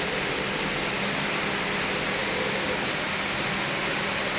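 Steady hiss with a constant low hum from the welding gantry system's running machinery, no distinct knocks or changes.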